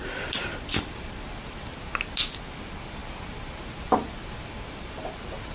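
Small sharp clicks of a slim butane lighter's flip cap being worked in the hand, three or four over the first two and a half seconds, then a single softer knock about four seconds in.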